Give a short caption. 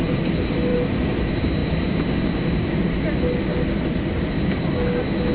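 A jet airliner's turbofan engines at taxi power, heard from inside the cabin over the wing: a steady low rumble with a faint high whine, and no change in power.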